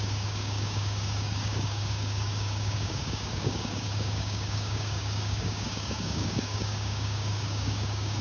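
Boat engine running steadily with a constant low hum, mixed with wind blowing across the microphone.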